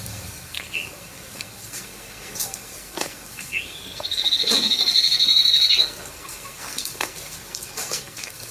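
Birdsong: a few short high chirps, then a rapid high trill lasting about two seconds around the middle, over soft clicks and smacks of eating rice by hand from a banana leaf.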